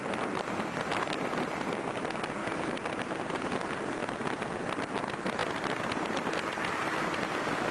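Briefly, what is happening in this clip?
Steady road and wind noise inside a moving vehicle at speed.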